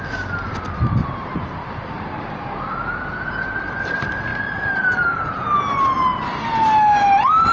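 Police car siren on a slow wail, its pitch gliding down and back up over several seconds. It gets much louder from about seven seconds in as the car passes close by.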